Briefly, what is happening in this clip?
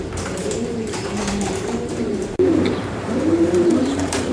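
Male Jiennense pouter pigeons cooing, several at once, in repeated rising-and-falling calls. Wing flaps break in now and then.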